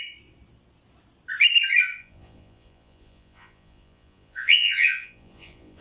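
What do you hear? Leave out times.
Bulbul calling.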